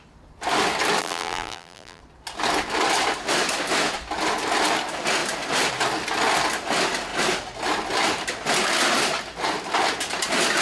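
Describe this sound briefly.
A mass of empty aluminium drink cans rattling and clattering together in a dense, continuous rush.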